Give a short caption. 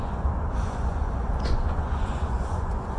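Steady low rumble and hiss of outdoor background noise on a handheld phone microphone.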